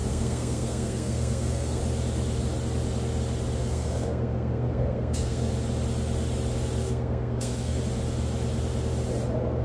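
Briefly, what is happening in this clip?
Compressed-air spray gun hissing as it sprays automotive primer, in trigger pulls.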